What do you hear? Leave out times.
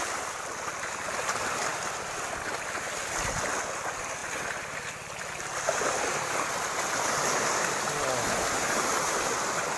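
Sea waves washing in at the shoreline.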